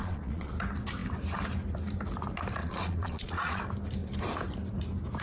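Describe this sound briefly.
Basenji chewing dry kibble.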